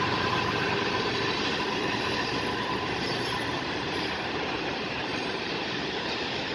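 Freight train's cars rolling past: a steady noise of steel wheels on the rails that eases slightly over the few seconds.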